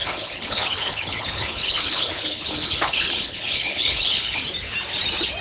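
Dense, continuous chirping and chattering of a large number of caged lovebirds and other small cage birds.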